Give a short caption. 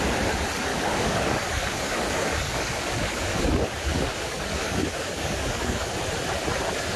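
Steady rush of water from a rocky mountain river, with a restless low rumble underneath.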